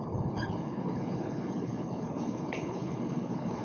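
Low steady room noise with one short, sharp click a little under three seconds in.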